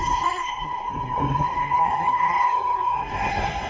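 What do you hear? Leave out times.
Locomotive horn blowing a long, shrill blast as the Poorva Express approaches at speed.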